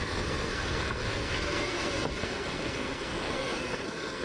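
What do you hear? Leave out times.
Electric pit bike riding fast over a dirt trail: heavy wind buffeting on the microphone and tyre and chassis noise over gravel, with a faint electric motor whine that rises and falls with speed.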